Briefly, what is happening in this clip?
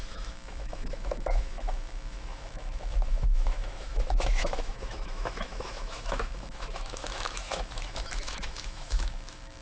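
Cardboard trading-card hobby box being unwrapped and opened by hand: plastic wrap crinkling and tearing and the cardboard rustling, with scattered clicks and low handling knocks.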